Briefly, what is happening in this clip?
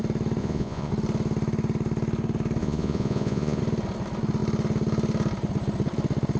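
Coleman CT100U mini bike's Predator 212 Hemi single-cylinder engine running under way.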